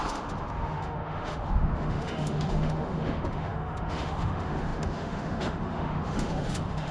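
Climbing gear on a harness clinking irregularly and hands and shoes scuffing on granite as a climber moves up a crack, over a steady low rumble.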